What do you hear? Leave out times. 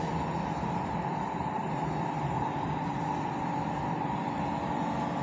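A steady background hum with several held tones, likely ventilation or air conditioning.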